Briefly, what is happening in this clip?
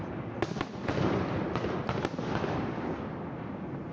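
Aerial fireworks bursting one after another: sharp bangs and clusters of quick pops.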